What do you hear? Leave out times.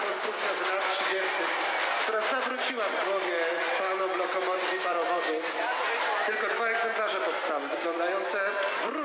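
Steam locomotive whistle blowing three long blasts on one steady note.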